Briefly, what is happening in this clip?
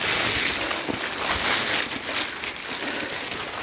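Rustling and scuffing of footsteps and a rain jacket brushing through wet moss-forest undergrowth on a downhill walk, irregular and noisy, over a steady hiss.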